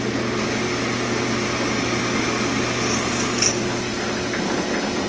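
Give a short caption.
Drill press running steadily, its bit boring a dowel hole into a cherry handle blank held in a small vise.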